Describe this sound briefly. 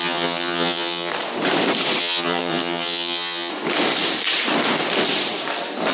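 Step routine.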